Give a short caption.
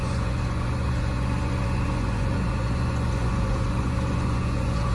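JCB 3DX backhoe loader's diesel engine running steadily.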